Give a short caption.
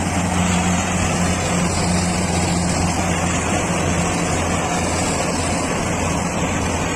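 Rice combine harvester running as it cuts the crop: a steady engine drone with a low hum, under the even rushing noise of the machinery.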